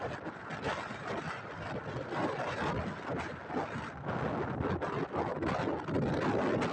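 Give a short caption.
Loud wind buffeting the microphone as it moves along at riding speed, gusting up and down, over the running noise of a motorcycle.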